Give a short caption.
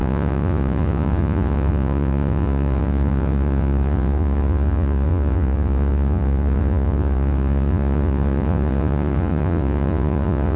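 Ship engine-room machinery running on a tanker: a loud, steady drone with a strong low hum under a dense mechanical noise and several steady tones.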